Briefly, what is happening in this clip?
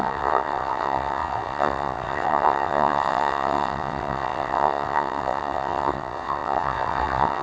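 Water rushing and gurgling along the hulls of a sailing trimaran moving under sail, a steady wash.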